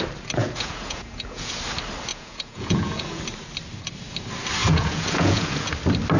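Gilt cartel wall clock ticking steadily. In the second half there are a few louder wooden knocks as the upright piano's lid is handled and opened.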